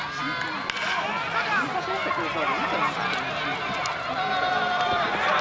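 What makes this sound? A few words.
baseball bat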